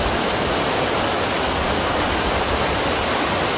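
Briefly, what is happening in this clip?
Close-up of a tall waterfall, its water rushing steadily down a rock face.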